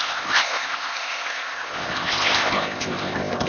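Water rushing and splashing along the hull of a sailboat under way, growing a little louder after a couple of seconds.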